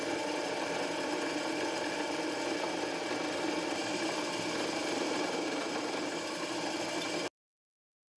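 Drill press running, its bit drilling into a stack of mild steel plates, a steady machine noise that cuts off suddenly near the end.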